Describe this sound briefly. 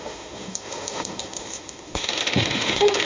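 A small die thrown onto a wooden tabletop during a board game.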